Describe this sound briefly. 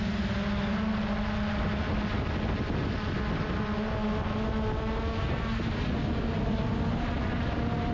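Traxxas Aton quadcopter's motors and propellers droning steadily in flight, the higher tones wavering up and down as the throttle changes.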